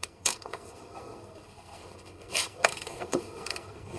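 Socket wrench with an extension clicking and knocking against the power steering pump's adjusting nut as it is turned to loosen it: a few faint, irregular metal clicks, the loudest near the end.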